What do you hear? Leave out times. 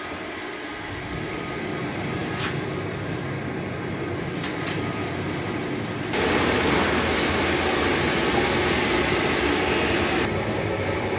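Gas forge running, its burners giving a steady roar that grows louder in steps.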